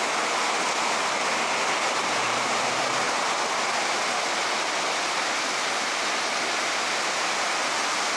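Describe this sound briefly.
Artificial waterfalls of the Mirage volcano cascading down the rock face into the lagoon: a steady rush of falling water.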